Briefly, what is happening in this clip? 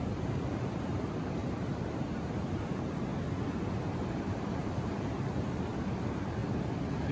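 Class 6 white-water rapids of the Niagara River rushing past close by: a loud, steady roar of churning water.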